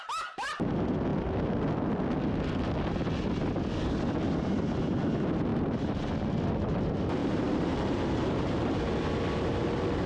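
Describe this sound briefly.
Heavy wind rush over the onboard microphone of a sportbike at high speed, with the engine pulling underneath as it accelerates through fifth into sixth gear.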